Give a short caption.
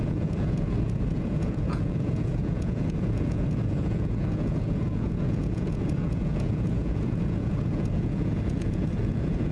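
Steady, low cabin noise inside a Ryanair Boeing 737 on final approach, with engines and airflow over the extended flaps heard from a window seat beside the wing.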